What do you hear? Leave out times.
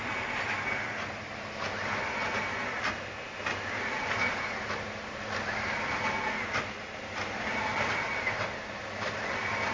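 Océ Arizona 350 XT UV flatbed printer printing.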